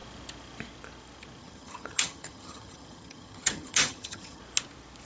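A handful of sharp plastic clicks and snaps from the laptop's screen assembly being handled and pried apart, the loudest about two seconds in and a close pair just under four seconds in.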